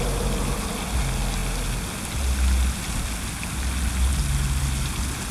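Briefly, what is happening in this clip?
Steady outdoor noise: an even hiss with a low rumble that comes and goes, and no speech.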